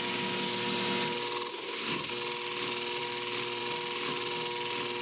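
Electric flat hone shear-sharpening machine running with a steady hum while a shear blade is held to its spinning wheel, grinding with an even, high hiss. The blade is hard steel and is being ground toward a 45-degree edge bevel. The hiss drops away abruptly at the very end as the contact stops.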